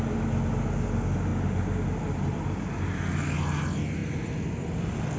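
Highway traffic passing close by: a Mitsubishi Fuso truck's diesel engine drones low and steady with tyre noise. A motorcycle goes past about three and a half seconds in.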